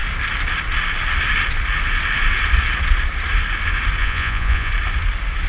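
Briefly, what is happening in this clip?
Wind buffeting a GoPro's microphone as a snowboard slides down a packed piste, its base and edges scraping over the bumpy, cut-up snow.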